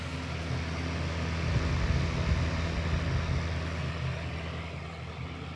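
Ravanson FH-105 fan heater running: a steady electric fan whir with a low motor hum, its heating element broken. Near the end it is switched off at the knob with a click and the whir stops abruptly.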